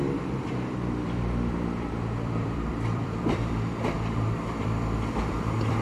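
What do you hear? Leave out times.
Class 170 Turbostar diesel multiple unit pulling out under power: its underfloor diesel engines rev up, and the note grows louder as the carriages roll past, with wheel noise and a few sharp clicks.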